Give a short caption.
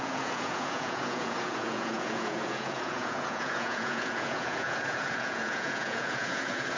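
Tri-ang model train running along the track: a steady rumble and rattle of the coaches' and wagons' wheels on the rails.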